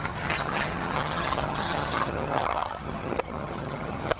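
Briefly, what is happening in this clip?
BMX bike rolling fast along a concrete sidewalk: a steady rush of tyres and air.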